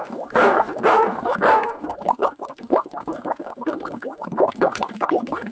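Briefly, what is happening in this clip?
Bubbling water.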